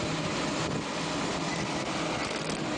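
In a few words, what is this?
electric motorcycle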